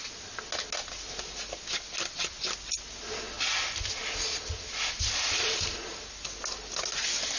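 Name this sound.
screwdriver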